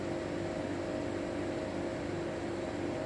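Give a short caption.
Steady mechanical hum with several held tones over a low drone.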